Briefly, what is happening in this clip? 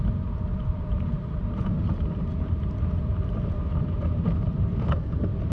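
City street ambience heard while walking.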